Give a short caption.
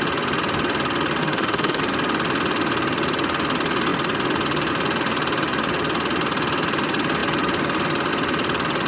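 Film projector running steadily, a constant mechanical whir and clatter from its motor and film transport.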